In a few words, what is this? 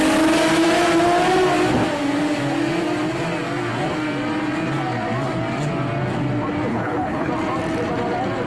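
race car engine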